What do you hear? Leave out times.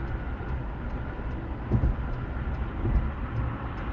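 Road and engine noise inside a car driving on a highway: a steady low rumble.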